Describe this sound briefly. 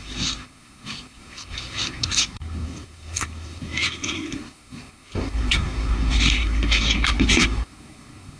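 Close-up journaling handling sounds: metal tweezers clicking and tapping as paper stickers are picked up and pressed onto a kraft-paper page, with paper rustling and scratching.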